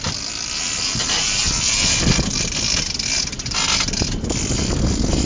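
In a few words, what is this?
boat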